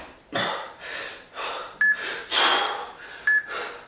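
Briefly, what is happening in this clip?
Hard, rhythmic breathing of a man doing two-arm kettlebell jerks with two 20 kg kettlebells.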